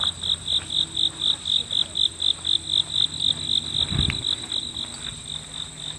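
Insects chirping in a steady rhythm, about four to five high chirps a second, over a constant high-pitched buzz. A brief low thump comes about halfway through.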